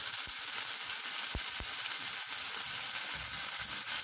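Frozen zucchini pieces sizzling in oil in a ceramic frying pan, a steady hiss, with two soft knocks about one and a half seconds in. Near the end a spatula stirs the pieces.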